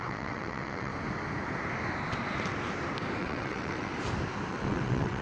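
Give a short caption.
Waterfall rushing steadily, an even wash of falling water.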